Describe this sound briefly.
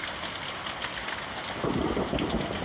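Heavy rain falling in a steady hiss.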